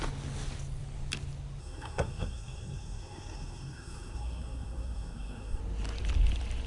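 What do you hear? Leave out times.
Spinning rod and reel being handled while fishing.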